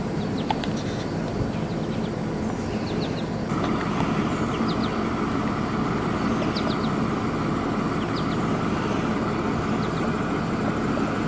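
Countryside ambience: scattered short, falling bird chirps over a steady hiss, with a steady drone joining about three and a half seconds in.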